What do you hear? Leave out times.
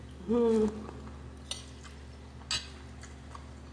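A person eating pasta with a metal spoon.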